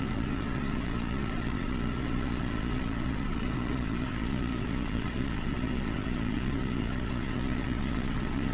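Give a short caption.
Steady low hum with a faint higher whine, unchanging throughout.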